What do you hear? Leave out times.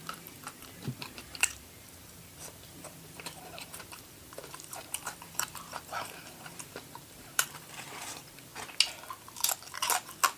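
A person chewing food close to the microphone.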